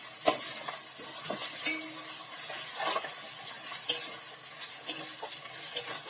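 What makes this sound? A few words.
frying food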